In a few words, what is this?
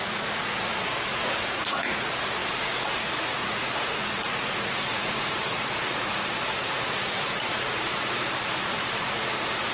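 screwdriver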